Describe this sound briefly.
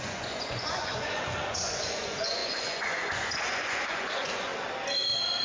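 Indoor basketball game: a basketball bouncing on a hardwood court, sneakers squeaking, and players' voices calling out, all echoing in a large hall.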